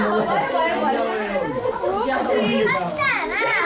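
Several voices, children's among them, talking and calling out over one another in a lively crowd, with high, excited calls near the end.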